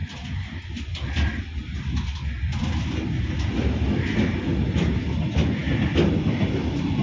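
Covered freight wagons of a departing train rolling past close by on steel wheels. A steady rumble with repeated sharp clicks and clatter as the wheels pass over the track; it grows louder about three seconds in.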